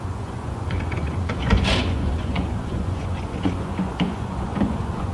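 Small metallic clicks and scrapes of a screwdriver turning the terminal screw on a subpanel's neutral bar to clamp a neutral wire, with one louder scrape about one and a half seconds in.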